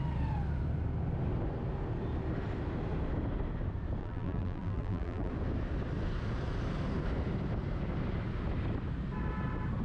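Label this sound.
traffic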